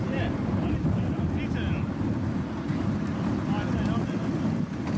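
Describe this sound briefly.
Wind buffeting an action camera's microphone while riding a road bike at speed, a steady low rushing rumble.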